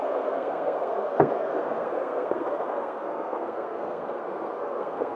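Steady rushing of flowing water from a stream or river, with one sharp tap about a second in.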